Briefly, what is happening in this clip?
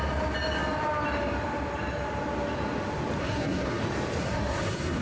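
CSX freight train passing, led by an EMD GP40-3 diesel locomotive.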